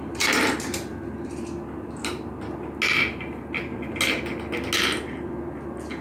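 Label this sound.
marbles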